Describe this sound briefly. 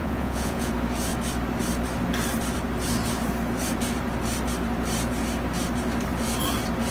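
Fine script brush stroking paint onto canvas: a faint string of short, irregular scratchy strokes as individual hairs are painted in, over a steady low hum.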